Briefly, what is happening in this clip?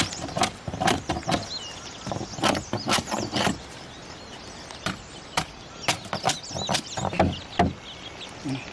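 Claw hammer driving nails into wooden planks: runs of quick blows, a short lull.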